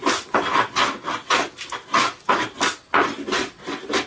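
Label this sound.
hand plane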